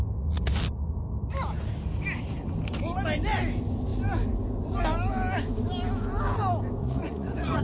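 Men's voices shouting and calling out, with no clear words, over a steady low rumble; a couple of sharp clicks come about half a second in.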